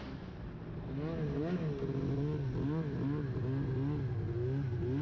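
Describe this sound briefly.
Arctic Cat CFR 1000R snowmobile's two-stroke twin running through a loud aftermarket GGB exhaust can, revving up and down as the throttle is worked.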